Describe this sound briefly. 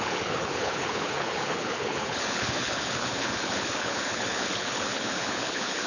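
Waterfall water rushing over rock.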